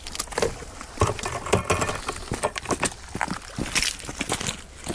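Irregular clatter of sharp clicks and knocks: scallop shells knocking in a plastic bucket and footsteps on shingle.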